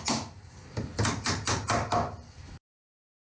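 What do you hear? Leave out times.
Wood knocking on wood: a dozen or so sharp, irregular knocks as a wooden brace is set and tapped into place under a thwart in a plywood boat hull.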